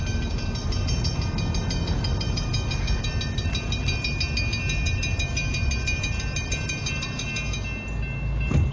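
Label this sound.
crossing bell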